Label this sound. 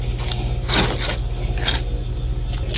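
pork rinds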